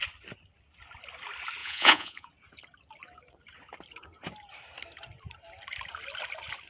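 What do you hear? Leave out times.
Water trickling and sloshing as a wet fishing net is pulled out of a river by hand, dripping back into the water.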